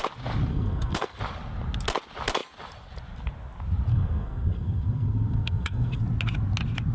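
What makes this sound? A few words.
pistol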